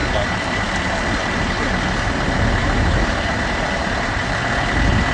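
Medevac helicopter approaching, a low choppy rumble growing steadily louder.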